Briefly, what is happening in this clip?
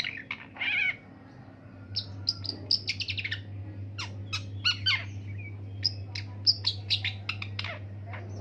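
Long-tailed shrike (pentet) singing a long, continuous run of quick, varied chirps and whistles, mimicking the calls of other birds.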